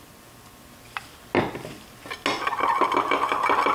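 Metal stir rod clinking and scraping against a glass measuring cup while black colorant is mixed into liquid plastisol. A few separate sharp clinks come first, then quick continuous stirring in the last second and a half.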